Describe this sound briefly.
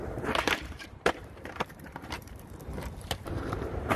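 Skateboard wheels rolling over rough asphalt, with repeated sharp clacks of the board popping, hitting a concrete ledge and landing. Between them the board scrapes along the ledge, over several attempts at a nose trick.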